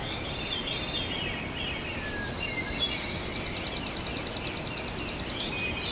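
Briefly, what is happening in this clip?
Dawn songbird chorus.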